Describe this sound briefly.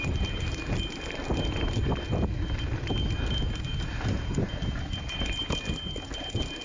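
Mountain bike riding fast down a rough dirt and rock trail: a loud low rumble of tyres and wind, broken by many irregular knocks and rattles as the bike jolts over bumps.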